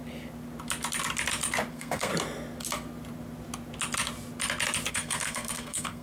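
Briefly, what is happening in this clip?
Typing on a computer keyboard in quick runs of keystrokes with short pauses between them, over a faint steady low hum.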